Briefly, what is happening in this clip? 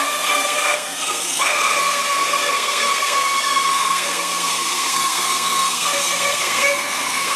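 Bandsaw running and cutting through mahogany guitar neck blanks: a steady tone over the hiss of the blade in the wood.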